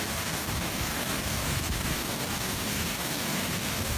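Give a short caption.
Large waterfall in full flow, a loud, steady rush of falling water.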